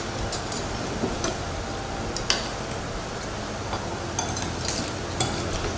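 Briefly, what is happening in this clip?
Spoon and fork clinking and scraping against a bowl while eating.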